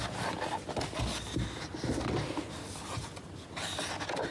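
Sheets of scrapbook paper being lifted and turned over by hand: faint paper rustling with several light knocks as the sheets and hand touch the table, mostly in the first half.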